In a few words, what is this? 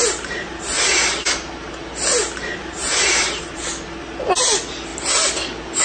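toddler snort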